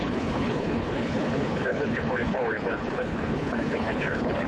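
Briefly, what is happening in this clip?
Jet engines of an Airbus A320neo at takeoff thrust, a loud steady noise with a low hum through the takeoff roll and climb-out. The engines are CFM LEAP-1A turbofans.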